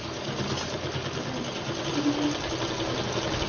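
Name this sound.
sewing machine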